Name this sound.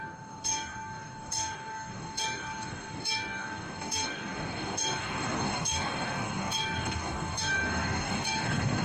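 crossing bell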